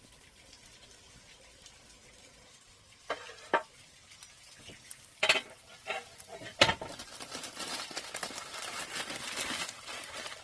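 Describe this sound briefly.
Water splashing and running.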